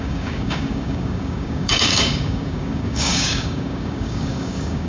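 A short metallic clink and rattle from the loaded barbell about two seconds in, then a sharp breath out as the lifter rises from a single-leg deadlift.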